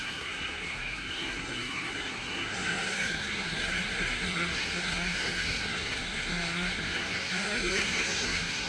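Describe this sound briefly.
Snowmobile engine running under way along a snow trail, its pitch rising and falling a few times with the throttle.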